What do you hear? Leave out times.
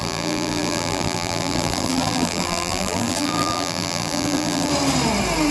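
Liebherr PR 746 crawler dozer working: its engine and hydrostatic drive run steadily, with the pitch dipping briefly several times under load. Clanking and knocking run through it.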